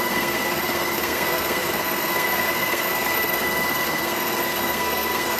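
Steady helicopter cabin noise: an even rushing engine and rotor noise with a constant whine at several fixed pitches.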